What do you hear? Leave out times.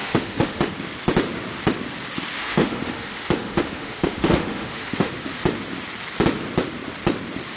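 Fireworks display.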